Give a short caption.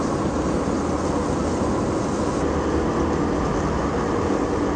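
Steady engine and road noise of a moving car, heard from inside the cabin.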